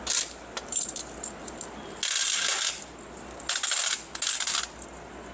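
A handful of Indian coins clinking and jingling together as they are passed and sorted in the hands, in about six short bursts.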